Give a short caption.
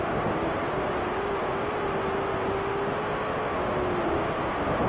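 Pro stock race car's engine running hard under racing load, heard loud from the car itself.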